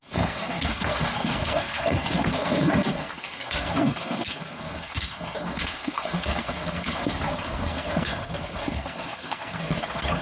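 Irregular sharp knocks and clicks, roughly one a second, over a steady high-pitched whine; the sound cuts out for an instant near the start.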